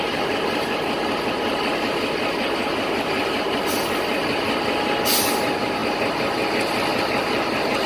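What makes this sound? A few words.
diesel locomotive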